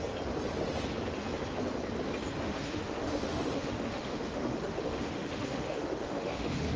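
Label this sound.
freight train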